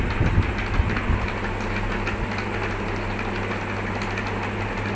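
Steady low hum over constant background noise, with a few low thumps in the first second and a half.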